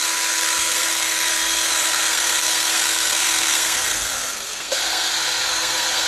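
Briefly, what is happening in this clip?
Cordless drill with a 3 mm bit drilling a pilot hole into a speargun muzzle, a steady motor whine.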